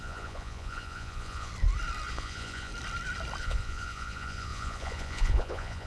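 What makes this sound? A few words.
fishing reel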